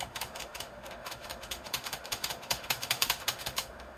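Typing on a computer keyboard: a quick run of keystrokes, about seven a second, that stops shortly before four seconds in.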